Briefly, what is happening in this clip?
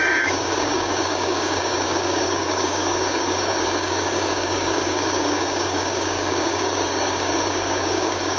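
Emergency Alert System data bursts broadcast by an AM station and heard through a radio's speaker during a Required Weekly Test.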